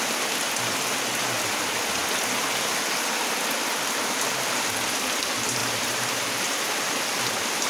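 Heavy rain falling steadily on a wet concrete yard and puddles, an even, unbroken hiss.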